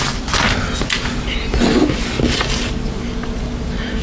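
Pages of a paper tool flyer rustling as they are flipped and pressed flat, with a few sharp swishes in the first second or so and fainter handling after.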